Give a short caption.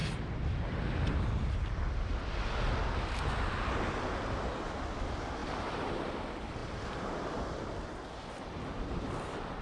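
Ocean surf washing onto the beach, with wind buffeting the microphone.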